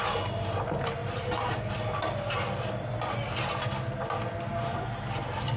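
Light, scattered knocks and clicks of a plastic container being tapped and shaken to empty grated carrot into a plastic bowl, about one knock a second.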